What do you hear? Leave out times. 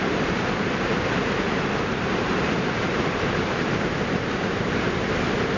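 Water pouring over a wide waterfall: a steady, unbroken rush.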